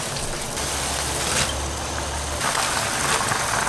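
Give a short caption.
Broth of ingredients boiling and bubbling in a ceramic casserole pot, with a few sharp clinks of a metal utensil or lid against the pot.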